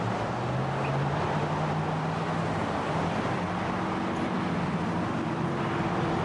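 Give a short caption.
Steady road traffic noise with cars passing, and indistinct voices of people talking underneath.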